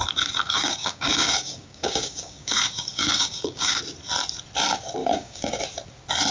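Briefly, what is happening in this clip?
Frozen bath sponge being chewed close to the microphone.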